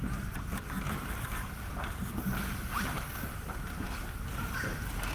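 A steady low rumble of background noise fills the large room, with faint scattered knocks and shuffles.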